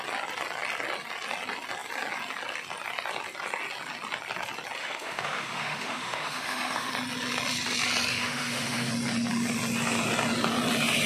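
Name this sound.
rain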